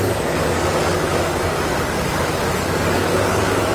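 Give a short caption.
Vehicle engine running close by.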